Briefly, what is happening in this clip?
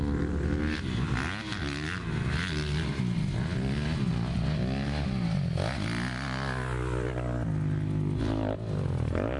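Motocross dirt bike engines revving up and down as the bikes ride the track. The pitch keeps rising and falling, with more than one engine overlapping.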